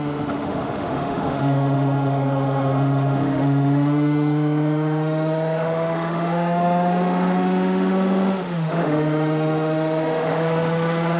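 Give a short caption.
Volkswagen Scirocco Mk1 GT's four-cylinder engine heard from inside the cabin at speed, its pitch climbing steadily in long pulls.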